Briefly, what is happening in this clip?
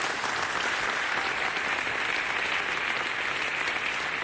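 Large audience applauding steadily.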